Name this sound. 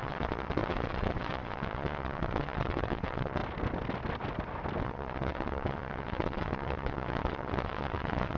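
wind noise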